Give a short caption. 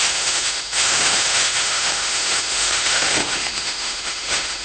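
Thin plastic bag crinkling and rustling as it is handled, in several bursts.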